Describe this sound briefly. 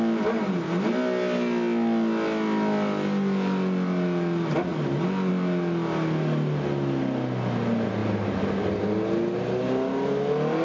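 Honda CBR 650R inline-four engine running on a dyno through a Dominator aftermarket exhaust.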